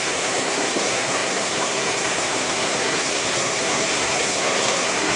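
River water rushing past in a steady, even flow.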